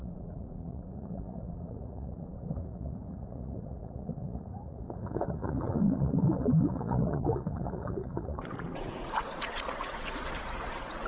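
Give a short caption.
Trout stream running, the water rushing and gurgling.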